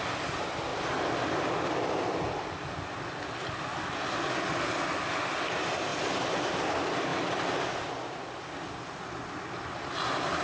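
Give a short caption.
Sea surf.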